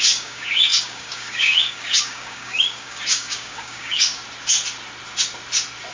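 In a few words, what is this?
bird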